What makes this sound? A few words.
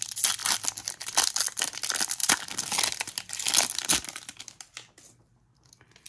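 card wrapper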